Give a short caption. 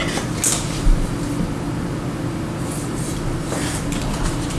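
Trading cards being handled at a table.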